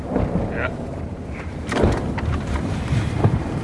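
Car driving, heard from inside the cabin: a steady low rumble with a few dull thumps, the loudest about two seconds in.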